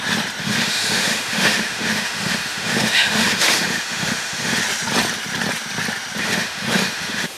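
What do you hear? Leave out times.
A metal ladle stirs maize-flour porridge in a blackened iron pot over a wood fire, giving a rhythmic scraping and sloshing.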